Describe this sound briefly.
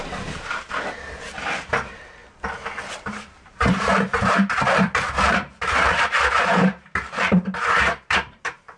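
Sand-cement deck mud being spread and packed in a shower pan with a trowel and a wooden float.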